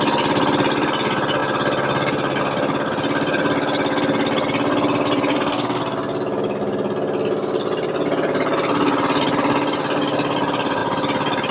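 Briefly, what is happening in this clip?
Engine of a wooden outrigger boat (bangka) running steadily under way, with a rushing hiss of water and wind that rises and falls.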